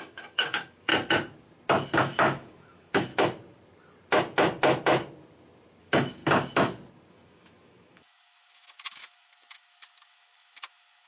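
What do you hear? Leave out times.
Hammer blows fastening a metal electrical box to a wooden rafter, in quick bursts of several strikes with short pauses between them.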